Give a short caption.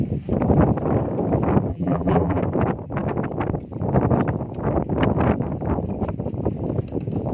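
Wind buffeting the microphone, with irregular rustling as a puppy noses and digs through cloth, plastic and cardboard on the ground.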